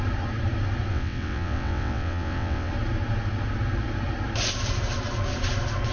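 Aluminium foil crinkling as it is handled, in uneven crackly bursts starting about two-thirds of the way in, over a steady low hum.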